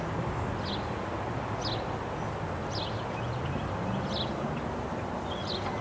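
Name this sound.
diesel locomotive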